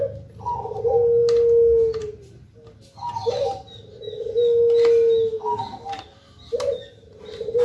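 A dove cooing three times, about every three seconds. Each call is a short higher note followed by a long, steady low coo. Faint clicks of plastic fan blades being handled come in between.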